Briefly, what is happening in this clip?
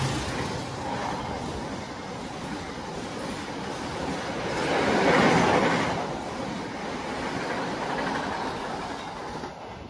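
Diesel-hauled intercity passenger train passing at speed.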